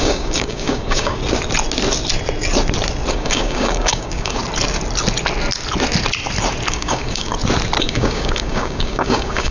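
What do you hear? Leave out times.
Close-miked biting, crunching and chewing of flaky, crisp-crusted round pastries: a steady run of sharp crackling snaps.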